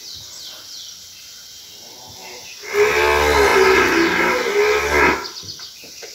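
Heifer in a difficult calving bellowing: one long moo of about two and a half seconds, starting about two and a half seconds in, a sign of her distress while she strains to deliver.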